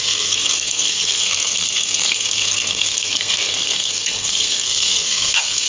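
Freshly added sliced onions sizzling in hot oil, a steady hiss, with one faint knock near the end.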